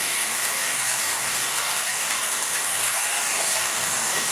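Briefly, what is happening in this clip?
Hornby OO gauge model train running around a loop of track: a steady whir from the locomotive's small electric motor and the wheels on the rails.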